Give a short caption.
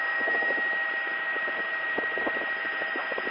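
Steady helicopter cabin noise heard through the crew's intercom: an even hiss with a constant high-pitched whine running through it.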